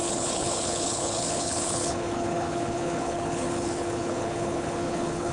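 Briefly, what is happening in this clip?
240-grit abrasive paper held by hand against a turned wood vase spinning on a lathe: a hissing rub that comes and goes in strokes.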